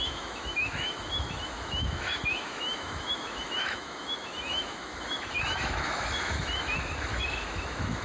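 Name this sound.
frog chorus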